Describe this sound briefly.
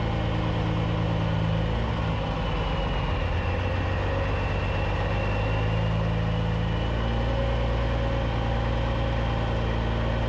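Caterpillar C15 inline-six diesel of a 2006 Peterbilt 379 running at low revs while the truck reverses slowly with B-train trailers.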